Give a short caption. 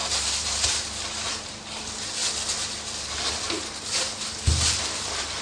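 A knife trimming raw pork shoulder meat on a stainless steel table, with plastic gloves rustling.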